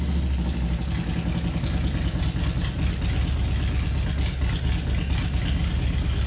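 Motorcycle engine idling, loud and low.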